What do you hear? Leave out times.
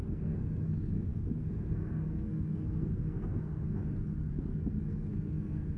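Boat motor running steadily at low speed: a continuous low rumble with a steady hum.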